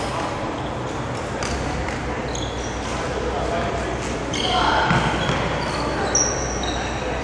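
Court shoes squeaking on a wooden indoor court floor: several short, high squeaks come and go throughout, with a louder cluster about four and a half seconds in.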